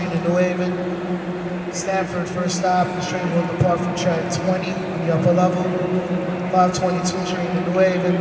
Park Ave, New York, NY, USA - Train announcements at Grand Central
Train announcements at Grand Central during rush hour.